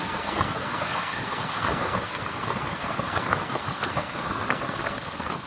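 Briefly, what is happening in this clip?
Passenger train running along the track, heard from a coach window: a steady rushing noise of wheels on rails, with an occasional faint click.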